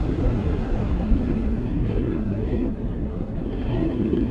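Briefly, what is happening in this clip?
Wind from a tandem paraglider's flight rushing over the microphone of a pole-mounted action camera: a steady, loud low rumble of wind noise.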